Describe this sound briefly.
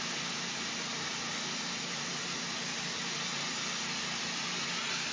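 Pressure washer jet hissing steadily on a concrete sidewalk as it blasts off stuck chewing gum, with the machine's motor humming underneath. The hiss brightens briefly a couple of times as the wand moves.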